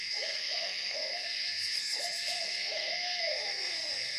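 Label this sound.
owl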